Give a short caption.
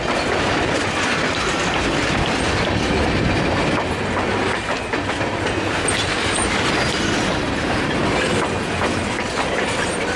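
Freight train cars (covered hoppers and tank cars) rolling past: a steady rumble and rattle of steel wheels on the rails, with clacks over the rail joints.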